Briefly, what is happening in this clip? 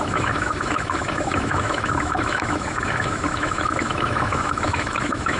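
Water splashing and lapping against the hull of a small paddled boat on a lake, with many small irregular splashes and knocks over a steady wash of water.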